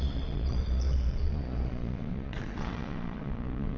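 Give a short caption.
Basketball game on a hardwood-style sports-hall court: sneakers squeaking in short high chirps and the ball bouncing.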